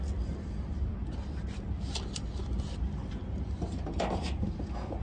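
Rustling and a few sharp clicks as a welder handles his hood and gear, over a steady low rumble.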